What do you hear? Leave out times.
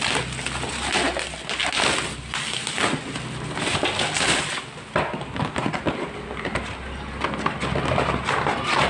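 A parcel being torn open by hand: black plastic bubble wrap, packing tape and cardboard rustling and ripping in irregular bursts.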